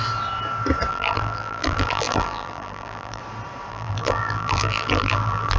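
Irregular clicking of a computer keyboard and mouse: a cluster of clicks about two seconds in and several more between four and six seconds, over a faint steady electrical whine.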